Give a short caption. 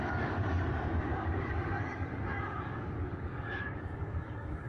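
Airbus A320's twin jet engines at takeoff thrust, a steady roar that fades away as the airliner climbs out after takeoff.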